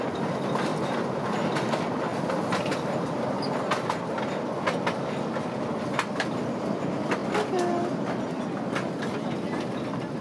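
Small open-carriage toy train moving along its track, heard from on board: a steady rumbling ride with scattered sharp clicks and rattles from the wheels and carriages.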